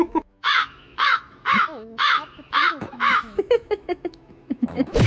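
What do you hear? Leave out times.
A few short hissing strokes.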